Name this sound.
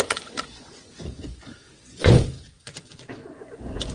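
car door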